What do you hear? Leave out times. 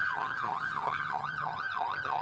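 Police car siren in a fast yelp.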